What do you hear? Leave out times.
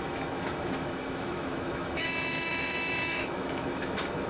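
Steady running noise of a train moving along the track, heard from on board.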